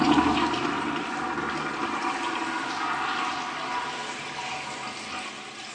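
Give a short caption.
Ceramic wall urinal flushing through its exposed flush valve.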